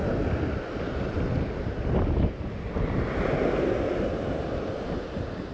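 Surf washing on the beach with wind buffeting the microphone, the wash swelling twice, with a brief louder buffet a little before the middle.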